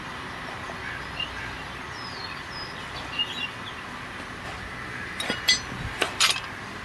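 A few sharp metallic clinks a little past the middle as a motorcycle's steel clutch plates and clutch hub are handled and knocked together. Faint bird chirps sound over a steady background hiss.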